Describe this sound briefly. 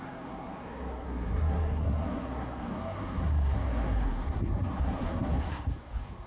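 A thick slab of snow sliding off a barn roof.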